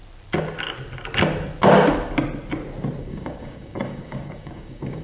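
Scattered clicks and taps of a magnetic screwdriver seating in and turning the screws that fix a CPU cooler's mounting bracket to the motherboard, with one louder clack about one and a half seconds in.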